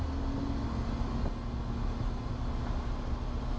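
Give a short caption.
Race car engine running hard on track, its pitch rising and falling with throttle and gear changes, over steady road and wind noise, heard from inside the car.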